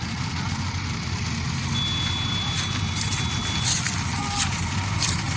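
Diesel engines of JCB backhoe loaders running steadily at a distance as a low rumble. A steady high-pitched tone sounds for about two seconds midway.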